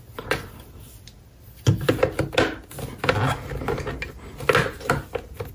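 Plastic parts of a cordless stick vacuum's floor head being handled as its detachable roller brush is worked back into place: scattered light clicks, taps and rubbing scrapes, starting about one and a half seconds in after a quiet moment.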